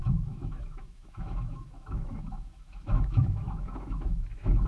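Water slapping against the hull of a small boat on a choppy sea, coming in irregular low surges about four times.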